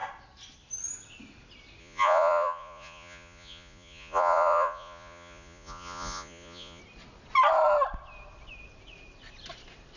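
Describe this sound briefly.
Beagle baying at a squirrel up a tree.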